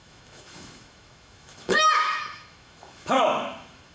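Two short, loud kihap shouts from a young taekwondo competitor performing poomsae, about a second and a half apart.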